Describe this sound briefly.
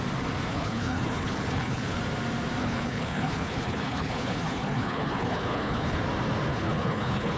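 John Deere 6155R tractor's six-cylinder diesel running steadily under load while pushing a front snow plow through snow, with a thin whine that drifts up and down in pitch throughout.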